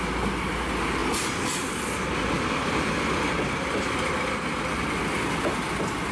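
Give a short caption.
DD51 diesel-hydraulic locomotive, its twin diesel engines running with a steady drone, passes hauling a train of empty flat wagons.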